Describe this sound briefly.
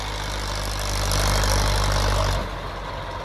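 Massey Ferguson 265 tractor's three-cylinder diesel engine revving up under heavy load as it strains to pull a loaded trolley out of soft ground.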